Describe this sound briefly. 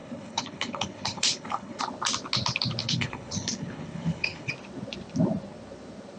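Typing on a computer keyboard.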